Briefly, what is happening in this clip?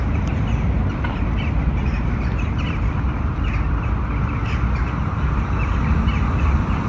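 A large flock of birds calling over one another in a dense, continuous chatter of short calls, over a steady low background rumble.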